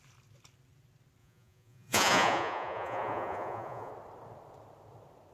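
One shot from a snub-nosed Smith & Wesson .38 Special revolver firing a handload with a starting charge of CFE Pistol powder, about two seconds in. The sharp report rings out and fades over about three seconds.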